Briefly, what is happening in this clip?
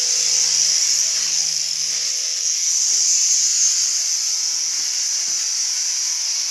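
A handheld electric power tool running steadily with a high whine.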